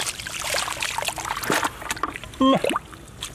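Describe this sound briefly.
Hands groping and splashing in shallow muddy water among grass, with water trickling and sloshing.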